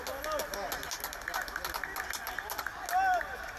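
Men's voices calling and talking across an open football pitch, with scattered sharp knocks in the middle and one loud call a little past two and a half seconds in.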